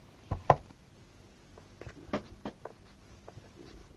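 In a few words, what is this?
brush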